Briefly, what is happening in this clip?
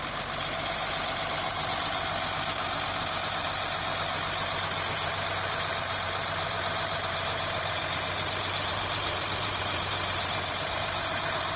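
Diesel engine of a 1993 Ford L8000 dump truck idling steadily, heard up close under the tilted-open hood.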